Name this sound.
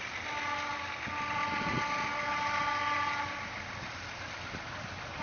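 locomotive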